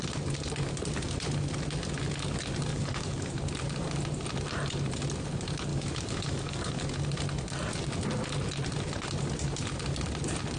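Burning firewood crackling: irregular sharp pops and snaps over a steady low rumble.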